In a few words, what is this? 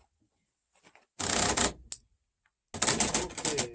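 hammer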